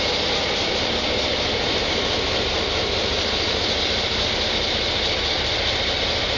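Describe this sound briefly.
An NMBS/SNCB class 62 diesel locomotive's EMD two-stroke V12 engine running steadily at low power as the locomotive rolls slowly past along the track.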